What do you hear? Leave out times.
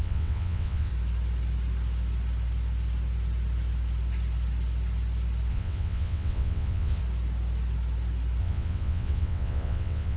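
A steady low hum, unchanged throughout, with a few faint soft ticks.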